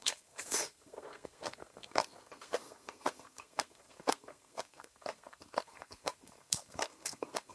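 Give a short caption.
Close-miked eating of Chapagetti black-bean noodles: a steady run of wet chewing clicks and crunchy bites.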